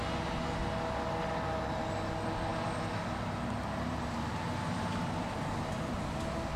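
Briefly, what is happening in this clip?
Heavy diesel farm machinery running steadily under load: a forage harvester and tractors at work chopping maize. The machines give a loud, continuous drone with several held tones that drift slightly in pitch.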